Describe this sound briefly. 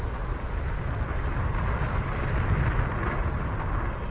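Deep, steady rumble of a volcanic eruption as its ash cloud billows.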